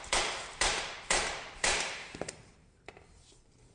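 A mallet striking an aluminium power steering rack to seat its solid metal mount bushings, about two sharp blows a second, each ringing briefly. The blows stop about two seconds in, leaving only a few faint taps as the rack is handled.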